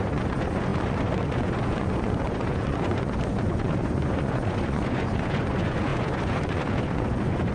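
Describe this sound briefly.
Speedboat engine running steadily at speed, mixed with heavy wind buffeting the microphone and the rush of water and spray.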